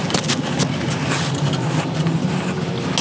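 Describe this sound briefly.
Light clicks, taps and rustling of hands working at a scooter's handlebar switch housing and heated-grip wiring.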